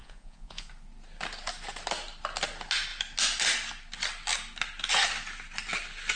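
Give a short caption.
A clear plastic squid-jig packet being handled and opened by hand: irregular crinkling and clicking of stiff plastic, with a few louder snaps.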